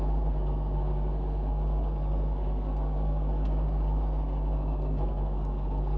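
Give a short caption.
Rally car engine idling steadily while the car stands still, heard inside the cockpit.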